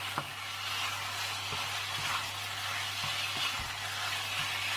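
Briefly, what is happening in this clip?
Diced chicken sizzling steadily as it fries in a nonstick pan, stirred with a plastic spatula that gives a few light scrapes and taps against the pan.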